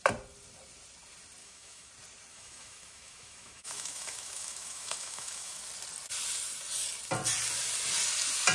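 Seasoned beef chuck roast searing in hot oil in a stainless steel pan: steady sizzling that jumps louder about three and a half seconds in. A single sharp knock comes near the start, and metal tongs clank against the pan as the roast is turned near the end.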